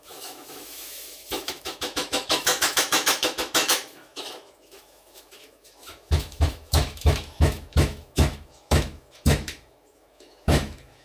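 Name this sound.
vacuum cleaner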